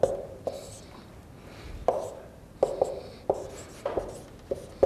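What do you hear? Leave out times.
Dry-erase marker squeaking and scratching on a whiteboard as an equation is written out, in many short, irregular strokes.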